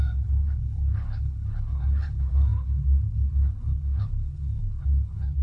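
A flock of geese honking in flight, many overlapping calls that stop shortly before the end, over a steady low rumble.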